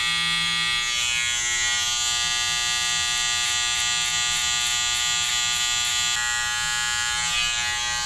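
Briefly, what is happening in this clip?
Gold cordless electric hair trimmer running with a steady buzz while it cuts short hair, its tone shifting a few times.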